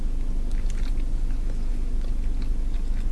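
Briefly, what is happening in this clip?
A person chewing a mouthful of a soft, non-crispy chicken sandwich: faint wet mouth clicks scattered throughout, over a steady low hum.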